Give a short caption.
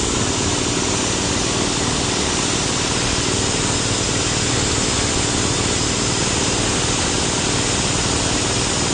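Areca nut grinding mill, driven by an 8 hp diesel engine through a belt, running steadily and loudly while it grinds dried areca nuts into powder: an engine hum under the even hiss of the grinding.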